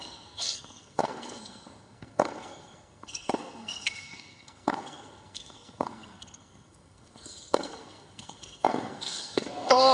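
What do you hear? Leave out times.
A long tennis rally.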